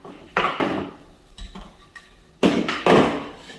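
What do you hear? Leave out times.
Spirit level knocking and scraping against the wall as it is set in place and held for pencil marking.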